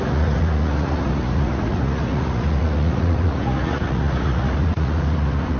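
Steady highway traffic noise with a heavy low rumble, picked up on a phone microphone at the roadside.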